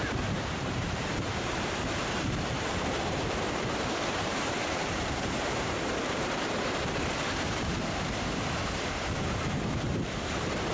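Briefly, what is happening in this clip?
Sea surf breaking and washing on a sandy beach in a strong wind, with wind buffeting the microphone as a low rumble.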